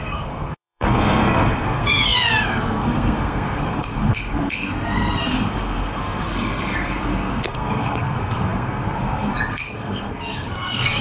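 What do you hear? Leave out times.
Cat meowing repeatedly in short calls, some falling in pitch and some rising and falling, with a few sharp clicks in between.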